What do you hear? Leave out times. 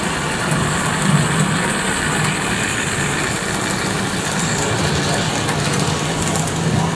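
N-scale model locomotive running on its track.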